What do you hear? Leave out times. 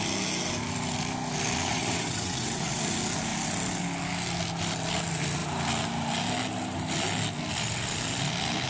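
Engines of several full-size demolition derby cars running hard and revving, their pitches rising and falling over one another, under a loud steady roar.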